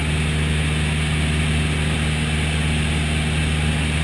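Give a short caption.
Single-engine light aircraft's piston engine and propeller running at a constant power setting in flight, heard from inside the cabin as a steady, even drone.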